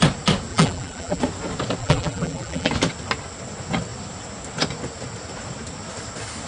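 A run of sharp knocks, like a tool striking wood, about three a second at first, then slowing to a few scattered taps that stop about halfway through. A steady high insect trill runs underneath.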